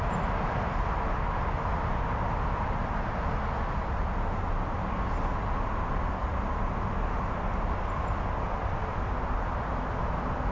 Wetlands area and elevated boardwalk, Heritage Park Trail, Smyrna, GA, USA - Wetland Boardwalk
An ambience recording made on the side of a boardwalk over some wetlands. It's winter, so wildlife activity is minimal. There were some squirrels rustling in the leaves, as well as some birds. It's a nice place, but there's a busy road off to the right side that produces lots of traffic sounds. EQ was done in post to reduce the traffic rumble.
[Tascam Dr-100mkiii w/ Primo Em-272 Omni mics]